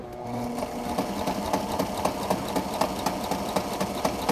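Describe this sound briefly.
Sewing machine straight-stitching through black bias binding basted on clear vinyl window material.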